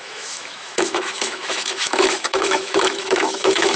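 Plastic bottles of a homemade bird-scarer rattle knocking and crinkling against each other as they are handled: a rapid, uneven run of light hollow clicks and knocks starting about a second in.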